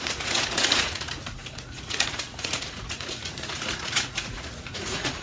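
Packing paper crinkling and rustling as it is pulled apart and unwrapped by hand, in irregular bursts.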